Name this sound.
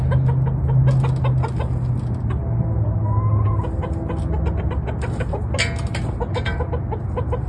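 chicken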